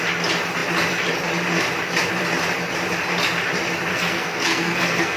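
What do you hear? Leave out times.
Home elliptical cross-trainer being pedalled: a steady mechanical hum from the flywheel and drive.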